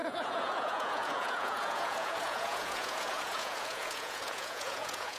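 Studio audience applauding and laughing, starting suddenly and slowly tapering off.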